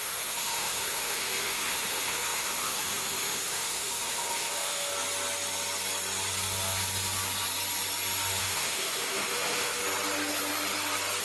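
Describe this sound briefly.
A WLtoys V950 RC helicopter flying, its brushless motor whining and rotor blades buzzing steadily. The pitch of the whine drifts up and down as the throttle changes.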